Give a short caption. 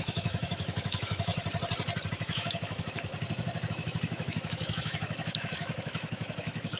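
Small Honda gasoline engine of an outrigger banca running at steady cruising speed, with an even, rapid pulse of exhaust beats.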